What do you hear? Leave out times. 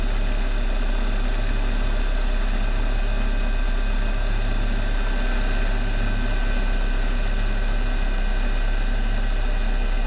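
Small helicopter's rotor and engine heard from inside the cabin in flight: a loud, steady drone with a deep rumble and several steady high-pitched tones over it.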